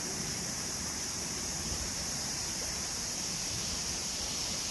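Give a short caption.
Cicadas buzzing in one steady, unbroken high drone, over a low, even rushing noise.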